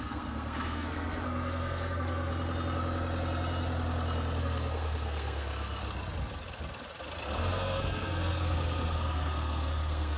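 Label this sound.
reversing vehicle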